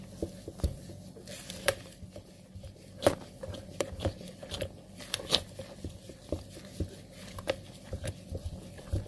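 Cake-style biscuit batter of egg, oil and sugar being stirred by hand in a bowl, with irregular clicks and knocks of the utensil against the bowl, a few a second.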